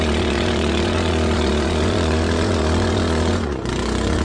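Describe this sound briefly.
Small stationary engine driving a boat's long-shaft propeller, running steadily under way.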